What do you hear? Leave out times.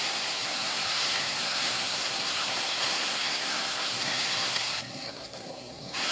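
Creek water rushing and gurgling through an open gap in thin ice, a steady noise.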